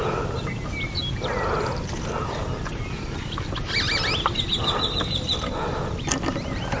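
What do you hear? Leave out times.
Steady wind noise on the microphone, with scattered bird chirps and occasional light clicks of a hand nut driver turning the screws on a small wind turbine's generator end cap.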